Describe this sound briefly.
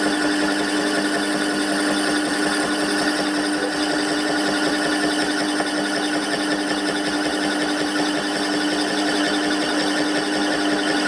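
Small metal lathe running, its tool taking a light cut around the outer diameter of a spinning metal disc, with a steady hum and a fine regular knocking. The knock is an interrupted cut: the cutter striking the one flat spot left on the disc each turn.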